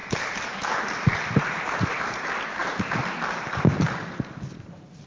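Audience applause that begins right away and fades out about four and a half seconds in, with a few low thumps; the loudest thump comes about three and a half seconds in.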